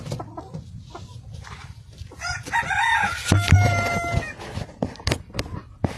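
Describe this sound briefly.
Chickens clucking and calling at close range.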